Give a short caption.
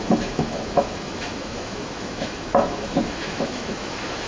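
A few light clicks and clinks over a steady background hiss as small metal reel drag washers are handled in a frosted glass cup of cleaning spirit.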